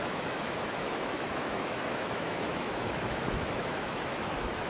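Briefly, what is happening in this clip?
Rushing water of a waterfall and shallow river rapids, a steady noise, with wind buffeting the microphone in low gusts several times.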